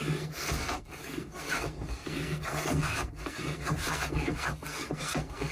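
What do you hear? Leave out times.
Record No 50 combination plane cutting a groove along a board, stroke after stroke of the iron shaving the wood.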